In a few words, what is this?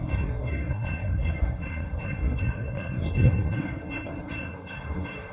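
crossing bell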